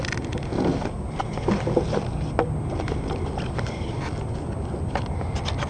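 Nylon fabric and webbing straps of a scuba buoyancy compensator vest being handled, rustling with scattered clicks and taps.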